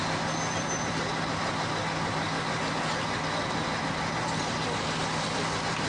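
Steady drone of a large engine running, with a constant low hum and hiss, and a single small click near the end.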